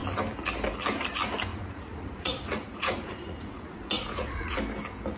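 Metal spoon stirring dry gram-flour mix in a glass bowl, scraping through the powder and clinking against the glass in an irregular run of small clicks. Two sharper clinks stand out, about two and three and a half seconds in.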